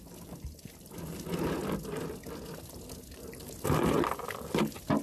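Water being poured out of a plastic gallon jug, followed by a few sharp knocks about three and a half seconds in.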